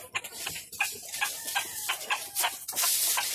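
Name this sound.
chicken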